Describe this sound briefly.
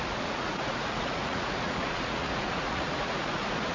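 Steady rush of spring water pouring over a shallow rocky cascade, a continuous even hiss of flowing water.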